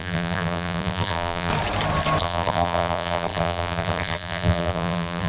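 Silicone spatula scraping and stirring a wet bread starter in a plastic bowl, loosening it from the sides, with irregular small clicks and scrapes, while a thin stream of water trickles into the bowl.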